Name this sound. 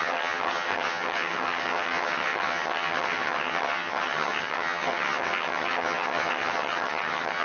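audience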